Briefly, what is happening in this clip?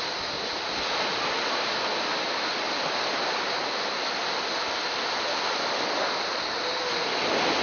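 Small waves breaking and washing up a sandy beach.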